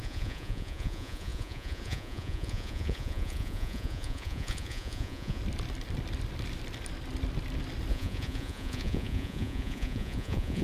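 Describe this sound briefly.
Wind buffeting the microphone of a camera mounted on a moving bicycle, a steady low rumble, with a few sharp knocks.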